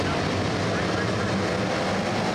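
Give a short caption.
A pack of stock-bodied dirt-track race cars running at racing speed, a loud, unbroken engine din with engine notes rising and falling as cars pass.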